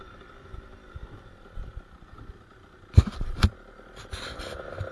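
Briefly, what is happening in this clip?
KTM 85 SX two-stroke dirt bike engine coming off the throttle.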